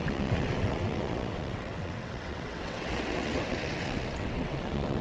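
Small sea waves lapping and washing over a shingle beach, a steady hiss that swells with one wash a little past the middle.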